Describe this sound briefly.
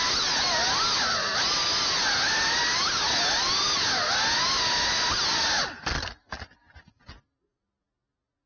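FPV whoop drone's motors and propellers whining loudly, the pitch wavering up and down with the throttle.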